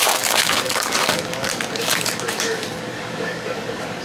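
Foil trading-card pack wrapper crinkling as it is pulled open and the cards are slid out. It is busiest for the first two and a half seconds, then goes quieter.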